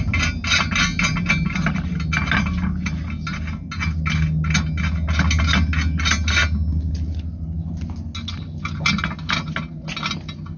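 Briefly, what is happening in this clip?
Steel half nuts being put on and turned down the threaded bolts of a gate motor foundation plate: rapid metallic clicking and clinking in three spells, with short pauses between.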